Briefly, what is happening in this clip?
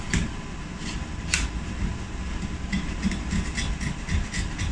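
A metal blade tool scraping laser-loosened glue residue off an iPhone 8 Plus housing, the glue breaking away in flakes. There are scattered sharp clicks and scrapes.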